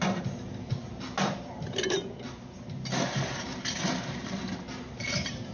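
Glassware clinking and knocking on a stainless-steel bar counter as glasses are handled, with a sharp clatter near the end as a metal scoop of ice is tipped into a glass.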